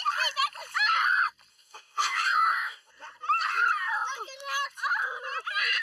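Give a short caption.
Young children squealing and shrieking, high-pitched voices coming in repeated bursts.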